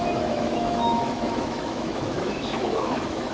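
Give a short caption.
Skylink automated people mover car running along its guideway, heard from inside the car: a steady running noise.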